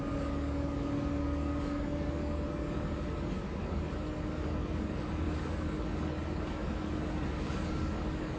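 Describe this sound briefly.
Volvo B7TL double-decker bus's six-cylinder diesel engine and driveline running under way, heard from inside the lower deck: a steady low rumble with a whine that rises slowly in pitch.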